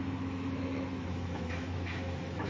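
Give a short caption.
Komatsu PC200 hydraulic excavator's diesel engine running steadily with a low hum, its pitch stepping up and down several times as the machine works.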